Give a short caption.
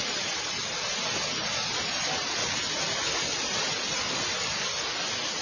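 Steady rush of fast-flowing floodwater, an even, unbroken wash of noise.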